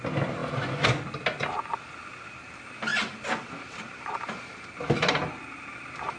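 Kitchen utensils and cookware being handled: about four short bursts of clatter and scraping over a faint steady hum.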